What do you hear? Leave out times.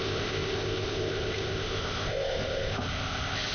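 Steady rush of air around a sailplane cockpit, with the glider's audio variometer beeping a continuous tone that slides in pitch.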